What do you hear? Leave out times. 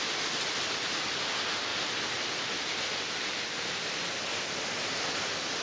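Small waterfall pouring over rocks into a rushing stream.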